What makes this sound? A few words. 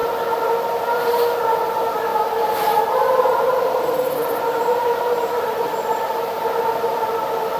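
whine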